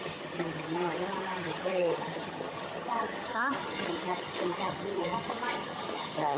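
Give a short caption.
Insects droning steadily at a high pitch, with scattered voices under them.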